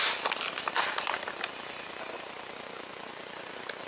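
Plastic bag of Epsom salt crinkling as it is handled, with a few light clicks and taps in the first two seconds.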